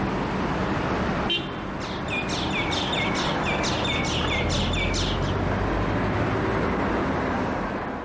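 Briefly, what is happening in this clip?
Typing on a computer keyboard.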